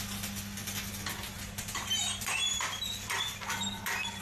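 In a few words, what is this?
hydraulic press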